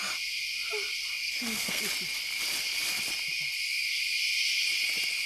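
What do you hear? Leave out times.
Steady night chorus of crickets chirring, with a few short low calls that slide up or down in pitch scattered through it.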